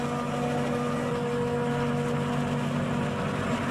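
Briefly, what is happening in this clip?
Farm machinery running: a John Deere tractor with a loaded tipping trailer drives close past, its engine hum growing rougher and noisier as it nears, with the New Holland forage harvester running behind.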